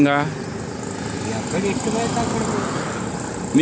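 Speech: a voice talks for the first half second and starts again just before the end. Between the two, there is a quieter stretch of steady outdoor background noise with faint voices.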